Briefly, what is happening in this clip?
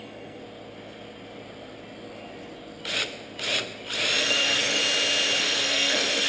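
Cordless drill boring pilot holes through a wooden firewall.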